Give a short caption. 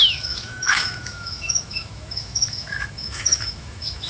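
Rural outdoor ambience.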